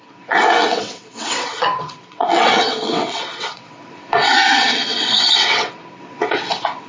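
A chef's knife blade scraping across a wooden cutting board, sweeping chopped onions off into a stainless steel saucepan. About six scrapes of uneven length, the longest lasting over a second.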